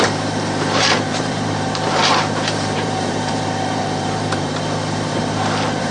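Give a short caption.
Sailing yacht's Volvo Penta diesel inboard running steadily under way, a low even drone with wind and water hiss over it. A few sharp knocks come through.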